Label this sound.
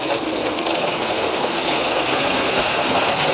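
hiss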